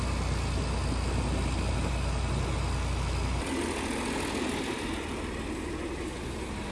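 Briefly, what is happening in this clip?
John Deere farm tractor engine running steadily at idle.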